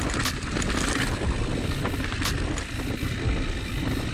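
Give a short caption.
Enduro motorcycle being ridden off-road: a steady engine rumble with frequent sharp knocks and clicks throughout.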